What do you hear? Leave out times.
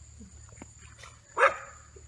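A dog barking.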